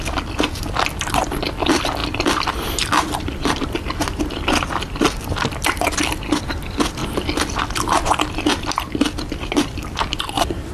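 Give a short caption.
Mukbang eating sounds.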